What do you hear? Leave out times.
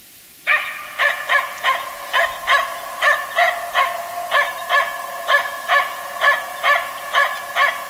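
Finnish spitz tree-barking.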